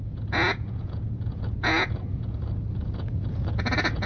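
Loud, raspy mallard hen quacks: one about half a second in, another about two seconds in, then a quick run of several quacks near the end.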